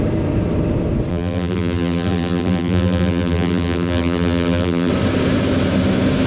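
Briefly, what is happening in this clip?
Versatile farm tractor diesel engines running steadily.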